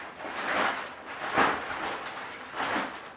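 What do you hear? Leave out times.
Rustling and swishing of a large nylon stroller travel bag as it is pulled over a stroller and tugged and smoothed by hand, coming in uneven bursts.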